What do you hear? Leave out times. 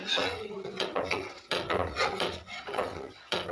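Metal spatula scraping repeatedly against a tawa around the edge of a dosa, loosening it from the pan, in irregular strokes with brief pauses.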